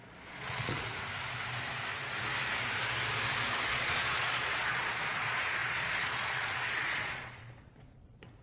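TT-scale model ETR 610 train running past on its track: a steady rolling hiss of the wheels on the rails over a low motor hum. It swells about half a second in and fades away near the end as the train passes by.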